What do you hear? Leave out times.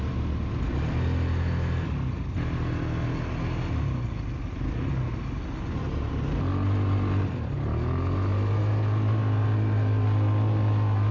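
ATV engine running under throttle on a dirt track, its pitch rising and falling as the quad speeds up and eases off.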